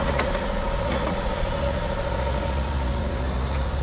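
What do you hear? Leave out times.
Heavy diesel engine running steadily.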